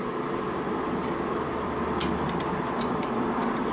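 Steady low room hum, with a few light plastic clicks and taps from about two seconds in as a speedometer's plastic light diffuser is handled and fitted onto the instrument cluster housing.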